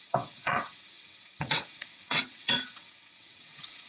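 Metal spatula scraping and stirring diced onion and green bell pepper in a Blue Diamond ceramic nonstick frying pan, about five strokes in the first three seconds. The vegetables sizzle faintly in the hot oil in between, and only the sizzle is left near the end.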